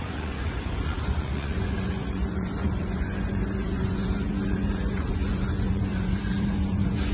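2011 Ford F-150 XL pickup's engine idling: a steady low hum with a faint even drone that firms up about one and a half seconds in.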